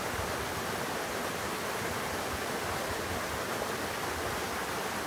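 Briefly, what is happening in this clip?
Small waterfall spilling over boulders into a rocky pool of a mountain stream: a steady, even rush of falling water.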